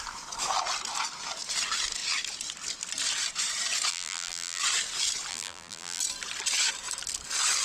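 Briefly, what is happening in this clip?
River water splashing and sloshing, rising and falling in strength.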